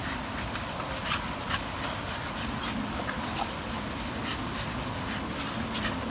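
Two Staffordshire bull terriers playing at a tennis ball on a chain: faint dog grunts and growls, with a few sharp clicks and rattles from the ball and chain, two early and a cluster near the end, over a steady background hiss.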